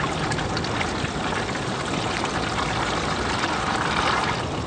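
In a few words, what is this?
running water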